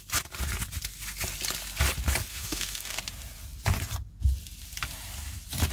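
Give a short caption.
Crumbly clay being squeezed and broken apart by hand: a dense run of crackles and crunches, with a few brief pauses.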